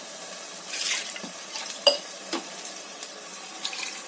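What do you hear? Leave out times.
Kitchen utensils clicking and knocking against a cooking pot while masala paste is added to rice. About six sharp, separate clicks come over a faint steady hiss.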